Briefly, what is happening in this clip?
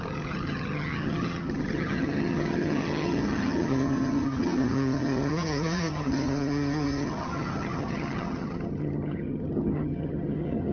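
Two-stroke Yamaha YZ125X dirt bike engine being ridden hard off-road, its pitch rising and falling over and over as the throttle is opened and closed, with some clattering and scraping from the bike.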